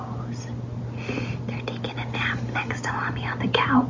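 A woman whispering softly, in short breathy phrases.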